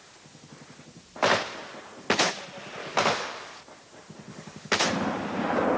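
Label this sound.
gunfire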